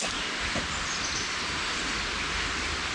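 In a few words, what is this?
birds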